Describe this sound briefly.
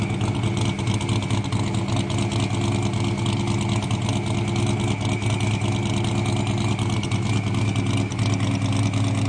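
Chevy II drag car's engine held at a steady pitch during a long burnout, its rear tyres spinning and smoking.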